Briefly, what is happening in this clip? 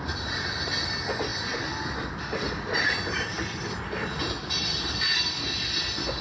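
Freight train of lumber-loaded centerbeam flatcars rolling slowly past, with irregular wheel clacks and clanks over the rails.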